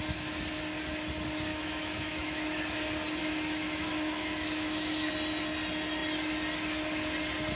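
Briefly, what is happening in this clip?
Steady machine hum with a constant low tone, like a motor or engine running without pause.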